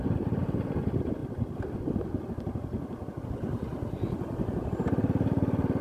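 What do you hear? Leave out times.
Motorcycle engine heard from on board, running along at a steady pace.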